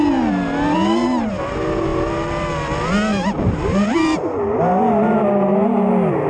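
Racing quadcopter's four brushless motors and twin-blade 5-inch props whining, the pitch swooping up and down every second or so as the throttle changes, heard up close through the onboard camera.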